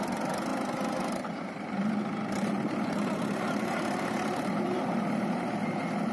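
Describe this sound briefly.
Diesel engines of a backhoe loader and a Mahindra 575 DI tractor running steadily, with a few sharp knocks now and then.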